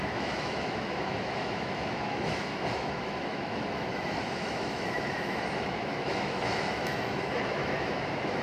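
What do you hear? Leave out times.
A JR 221-series electric train running at reduced speed, heard from inside the car: steady rumble and rail noise with a thin steady whine.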